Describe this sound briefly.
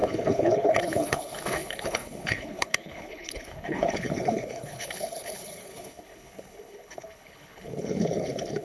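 Scuba diver breathing through a regulator underwater.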